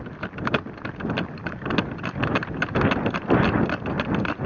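Running footsteps on a leaf-strewn dirt trail: quick, irregular crunching steps mixed with clicks and rattles of carried gear.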